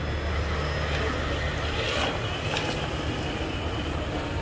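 Traxxas TRX-6 Mercedes-AMG G63 6x6 RC crawler driving, its electric motor and gears running with a steady low hum that eases off after the first second and a half. A couple of sharp clicks come a little after two seconds in.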